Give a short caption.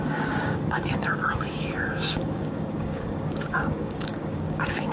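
A person whispering softly, with scattered short mouth clicks and chewing sounds.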